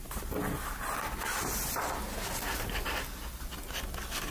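Pages of a picture book being turned by hand: a few faint paper rustles and soft knocks.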